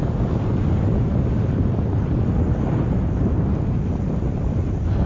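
Wind buffeting a GoPro camera's microphone while cycling along a road: a steady low rumble with no breaks.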